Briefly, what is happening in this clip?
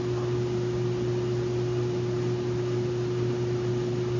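S.M.C. Royal Flush 42-inch ceiling fan running on medium speed: a faint, steady hum with a slight bearing noise, from motor bearings of a kind that tend to wear out prematurely.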